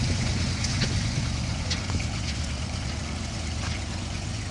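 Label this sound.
truck engine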